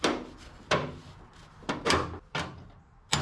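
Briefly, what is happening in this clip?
A sheet-steel box being hammered into the firewall opening of a stripped car body shell.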